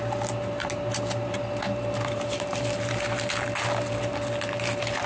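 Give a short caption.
A plastic DVD case being unwrapped: its shrink-wrap is slit, crinkled and pulled off, with scattered sharp clicks and taps of the hard plastic case.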